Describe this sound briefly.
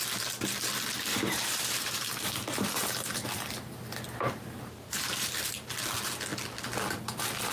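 Rustling and crinkling as craft supplies are handled and sorted.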